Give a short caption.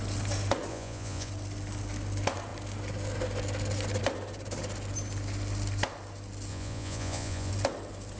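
ORS powder sachet-filling machine running, its disc filler turning under the powder hopper.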